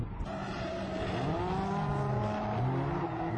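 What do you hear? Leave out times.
Several rallycross cars racing, their engines revving up and down with pitches that rise and fall past one another.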